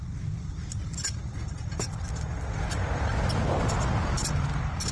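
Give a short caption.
Steady rumble of road traffic.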